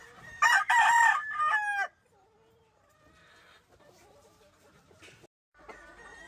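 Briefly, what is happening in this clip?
Roosters crowing one after another, several separate crows from more than one bird, with clucking between them.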